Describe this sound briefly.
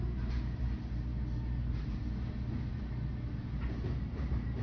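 Inside a moving commuter train car: a steady low rumble from the wheels on the rails.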